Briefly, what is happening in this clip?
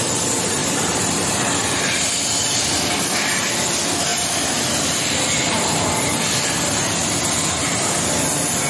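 Steady hiss and rumble of forge-shop machinery around an electro-hydraulic forging hammer, with a few short high squeals.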